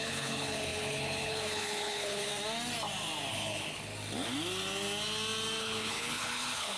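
Two-stroke chainsaw running at high revs while cutting through a fallen tree's trunk. The revs drop off a little past the middle, climb back to full speed, and fall again near the end.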